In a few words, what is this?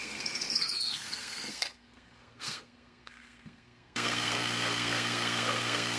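power drill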